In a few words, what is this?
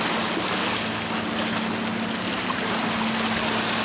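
wind and waves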